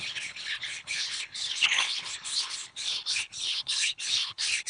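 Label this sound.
drawing on paper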